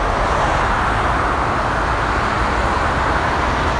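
Steady outdoor background noise: an even rushing hiss over a low, fluctuating rumble.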